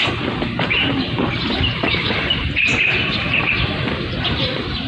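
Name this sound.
bird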